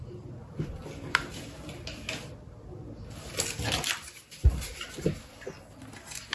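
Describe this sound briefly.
Hands handling small plastic Lego minifigure parts on a tabletop.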